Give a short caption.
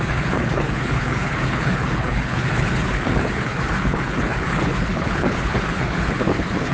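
Cars driving at highway speed: a steady engine hum and road and tyre noise, with wind rushing past the microphone.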